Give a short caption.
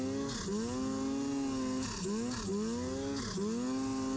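Turbocharged snowmobile engine revving up and down as the rider works the throttle through deep powder.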